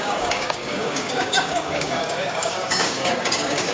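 Busy restaurant dining room: many diners talking at once, with cutlery and glassware clinking now and then.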